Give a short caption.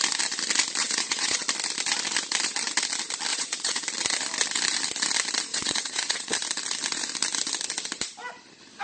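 Ground fountain fireworks hissing and crackling with dense, rapid pops.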